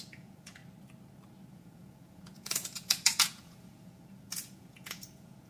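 Snow crab leg shells snapped and cracked apart by hand: a quick run of sharp cracks about two and a half seconds in, then two more single snaps.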